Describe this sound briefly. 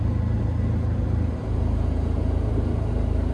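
Can-Am side-by-side's engine running steadily while under way, heard from the open cab.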